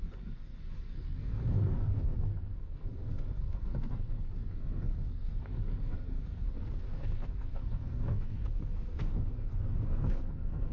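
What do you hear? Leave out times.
In-cabin noise of a Maruti Suzuki Ignis crawling in low gear over a rough, rocky unpaved road: a steady low engine and tyre rumble with scattered sharp knocks and rattles.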